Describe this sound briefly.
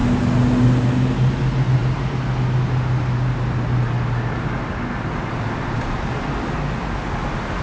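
Street traffic noise.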